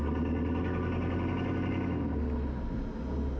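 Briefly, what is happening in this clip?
AMC 327 V8 with Holley Sniper fuel injection running through a Hooker Aero Chamber exhaust, heard from under the car while driving.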